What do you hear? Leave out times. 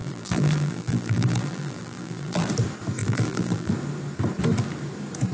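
Typing on a computer keyboard: irregular key clicks in quick runs separated by short pauses.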